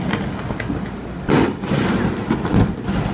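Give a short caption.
Fireworks display.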